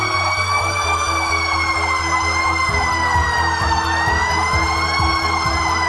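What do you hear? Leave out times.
Fire truck siren wailing.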